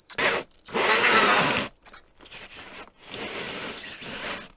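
Cordless drill driving a 3-inch hole saw up through an RV ceiling's vinyl, fabric and foam layers, running in several bursts with short pauses between them. The loudest run, in the first half, carries a wavering high whine.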